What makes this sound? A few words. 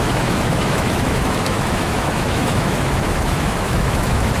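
rain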